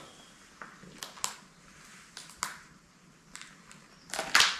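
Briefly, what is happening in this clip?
Irregular crunches, scrapes and knocks of footsteps and shifting brick and plaster rubble.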